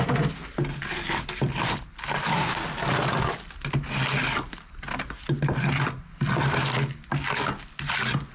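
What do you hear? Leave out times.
Ash being scraped out of a wood-burning stove.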